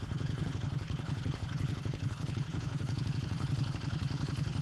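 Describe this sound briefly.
Motorcycle engine idling close by among queued road traffic, a steady low hum that grows gradually louder.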